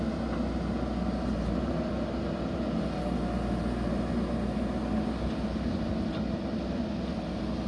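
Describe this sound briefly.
JCB 3DX backhoe loader's diesel engine running steadily under load while the backhoe digs a trench, with several sharp clanks from the bucket and arm along the way.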